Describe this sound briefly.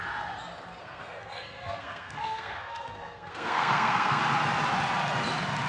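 Game sound from an indoor basketball match: a ball bouncing on the hardwood court and scattered knocks over a murmuring crowd.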